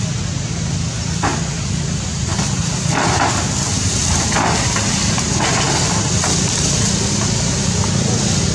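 Scattered knocks and rattles from a young monkey clambering over a corrugated metal roof, the loudest a quick cluster about two and a half seconds in, over a steady low rumble.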